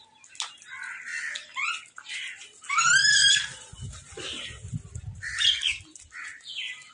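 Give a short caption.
House crows calling in short, harsh caws and squawks while feeding together.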